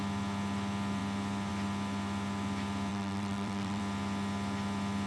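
Steady electrical mains hum, a low, even buzz with a ladder of overtones that does not change.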